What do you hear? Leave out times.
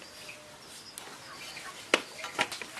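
A handful of sharp, separate knocks and clicks, like wood being handled or worked by hand.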